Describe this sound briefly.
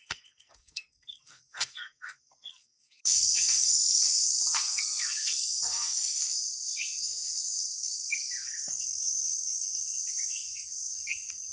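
Birds chirping and calling, with short whistled glides and scattered small clicks.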